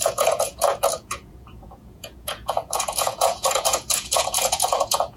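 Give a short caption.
Small screwdriver working the screws of a control board's screw terminal blocks.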